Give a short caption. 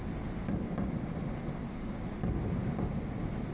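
Aerial fireworks shells bursting in a steady barrage.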